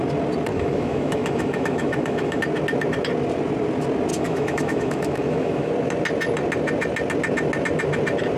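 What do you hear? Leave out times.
Hand hammer striking a hot steel tine on an anvil, drawing it out into a tapered point.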